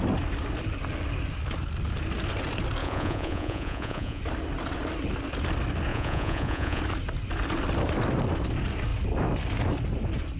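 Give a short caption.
Wind buffeting an action camera's microphone during a mountain bike ride down a dirt trail, with steady tyre-on-dirt noise and frequent knocks and rattles from the bike over bumps.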